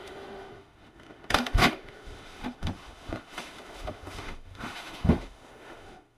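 Cardboard box being opened by hand: rustling and scraping of the flaps, with several sharp knocks and taps, the loudest about one and a half seconds in and again about five seconds in.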